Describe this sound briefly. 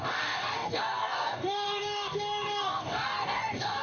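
Crowd of marchers chanting political slogans in unison, the same shouted phrases repeating in a steady rhythm.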